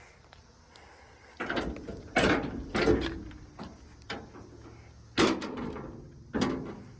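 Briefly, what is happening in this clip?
Maxon TE-25L tuckunder lift gate.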